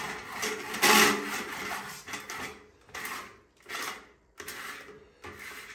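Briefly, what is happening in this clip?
Square metal shower-drain grate scraping and clunking as it is pressed and worked by hand into the drain body.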